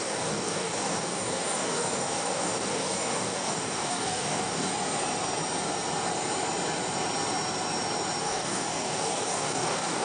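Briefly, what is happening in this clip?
Atlas Angel's single turboprop engine and propeller running while taxiing, heard from inside the cockpit: a steady drone with a high turbine whine.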